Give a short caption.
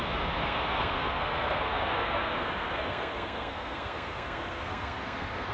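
Twin Rolls-Royce BR710 turbofan engines of a Bombardier Global 6000 jet during its landing roll-out and taxi, a steady rushing jet noise with a low rumble.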